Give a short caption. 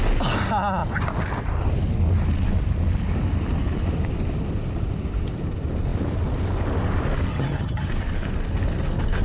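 Wind buffeting the microphone of a camera on an enduro mountain bike descending a dirt trail at speed, over the rumble of tyres on gravelly dirt and a constant rattle of knocks from the bike over bumps.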